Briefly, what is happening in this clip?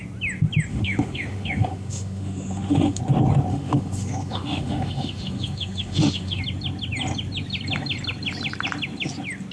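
Songbirds singing outdoors.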